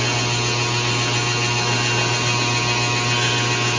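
Steady low electrical hum with a faint hiss, unchanging, with no kitten cries or other distinct sounds.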